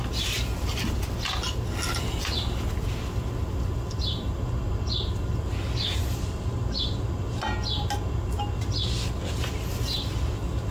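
Light metal clicks from snap-ring pliers and a U-joint snap ring being handled on a drive shaft, with one sharper metallic clink that rings briefly about seven and a half seconds in. Short high falling chirps, like a bird, come about once a second through the middle, over a low steady hum.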